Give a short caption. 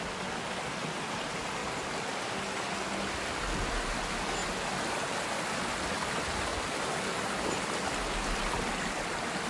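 Shallow mountain stream rushing steadily over stones.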